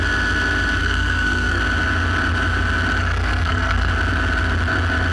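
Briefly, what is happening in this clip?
Light turbine helicopter in flight, heard from inside the cockpit: a steady high turbine whine over a heavy low rumble.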